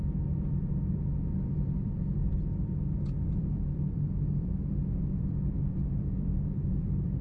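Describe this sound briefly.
Airbus A320 cabin noise while taxiing after landing, with the jet engines at idle: a steady low drone.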